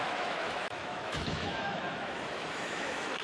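Ice hockey arena sound: steady crowd noise with a few sharp knocks of sticks and puck.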